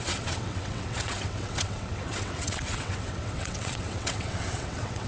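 Scattered crackles and snaps of dry leaf litter and twigs underfoot as a person crouches and shifts their feet in undergrowth.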